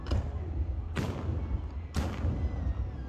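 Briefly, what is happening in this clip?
Aerial fireworks shells bursting.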